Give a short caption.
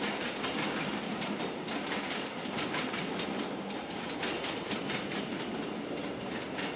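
X'Trapolis electric trains passing through a station.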